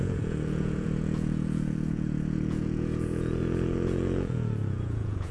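Motorcycle engine running at a steady speed while riding, then easing off about four seconds in, its note dropping lower.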